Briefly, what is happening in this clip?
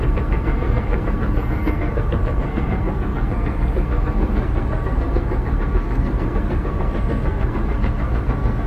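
Tugboat's diesel engine running steadily, heard from on deck, with a fast even firing beat and a steady hum above it.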